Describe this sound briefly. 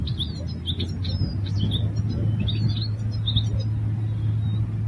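European goldfinches twittering: many short, high chirps in quick clusters, over a low wind rumble.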